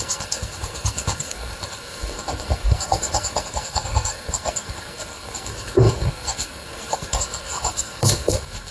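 Drawing tools scratching and rubbing on sketchbook paper in short strokes. There is a sharp knock about two-thirds of the way through and two more close together near the end, as the tools are swapped.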